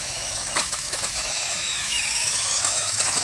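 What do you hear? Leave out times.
Radio-controlled car running on asphalt.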